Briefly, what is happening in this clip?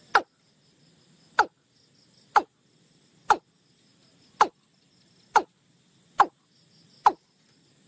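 Watercock calling.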